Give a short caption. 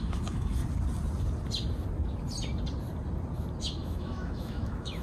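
Small birds chirping.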